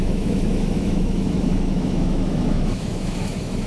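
Steady low rumble of the car ferry KMP Port Link III under way, heard on board; the drone eases slightly about three seconds in.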